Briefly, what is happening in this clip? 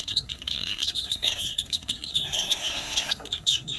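Baby cockatiel begging to be hand-fed from a syringe.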